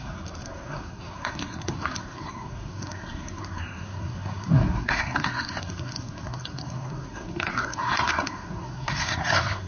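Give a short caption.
A metal spoon mixing raw fish pieces in a thick, wet masala marinade in a bowl: wet squelching with clusters of sharp clicks as the spoon knocks against the bowl.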